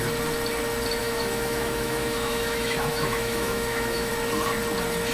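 Steady room hum with one constant mid-pitched tone held throughout, and no speech.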